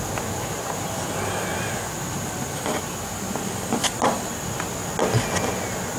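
A few sharp taps and knocks of fingers and small pieces of polymer clay on a hard desktop, the loudest just after three and a half seconds in, over a faint steady hiss.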